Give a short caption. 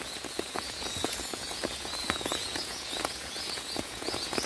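Steady rain pattering, a dense stream of small drop clicks, with birds chirping high over it now and then.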